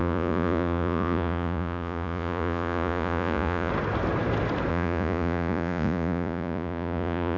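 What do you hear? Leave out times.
Heavy trucks driving past one after another, their diesel engines and tyres swelling and fading with each pass.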